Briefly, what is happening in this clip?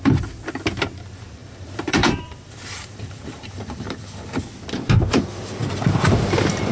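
A few sharp knocks and thumps.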